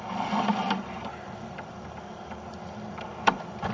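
A steady low machine hum, with a single sharp click about three and a half seconds in.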